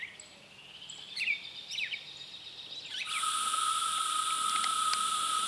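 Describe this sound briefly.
Grebes calling, the juvenile begging as it chases the adult for a fish: rapid high chirps and clicks with a couple of falling whistles, over a low steady hum.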